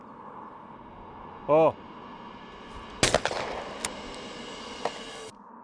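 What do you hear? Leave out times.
A skeet shooter's short shouted call for the target.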